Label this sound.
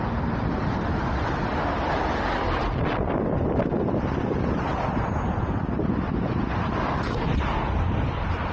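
wind and traffic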